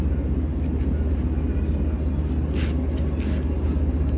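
A steady low hum, with two short hissy noises about three seconds in.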